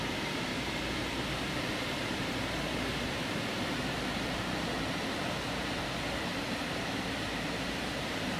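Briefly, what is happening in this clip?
Aquarama rollover car wash machine running over a car: a loud, steady rushing noise.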